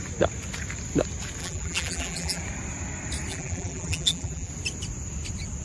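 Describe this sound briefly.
Outdoor ambience dominated by a steady, high-pitched insect drone.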